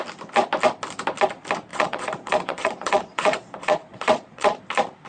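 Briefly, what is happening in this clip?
Hand screwdriver driving a stainless screw through a deck eye into a plastic kayak hull.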